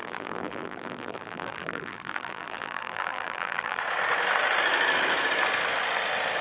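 Cars passing close by on a wet road. Their tyre hiss swells to its loudest around four and a half to five and a half seconds in as an SUV goes past, then eases off.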